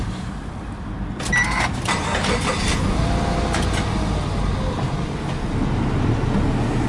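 Subaru Impreza's flat-four boxer engine being started from inside the cabin: a few clicks and a short beep about one and a half seconds in, then the engine running at a steady idle.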